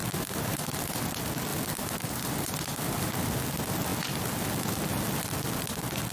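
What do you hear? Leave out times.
Fire crackling.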